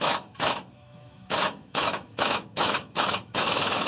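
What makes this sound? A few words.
impact wrench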